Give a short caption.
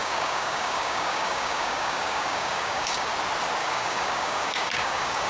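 Steady background hiss with a few small sharp clicks of a precision screwdriver and tiny plastic model-kit parts being handled.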